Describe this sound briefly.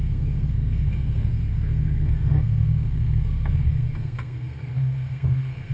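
Wind buffeting the camera's microphone.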